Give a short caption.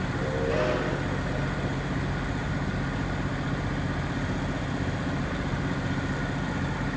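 A steady engine hum with a constant low pitch, like an engine idling.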